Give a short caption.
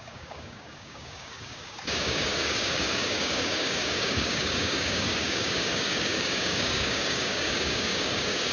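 Small waterfall on a moorland brook rushing steadily over rocks, loud and even.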